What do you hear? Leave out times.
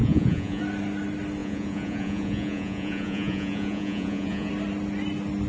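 Steady low electrical mains hum.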